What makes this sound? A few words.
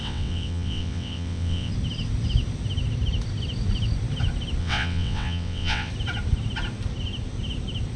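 insect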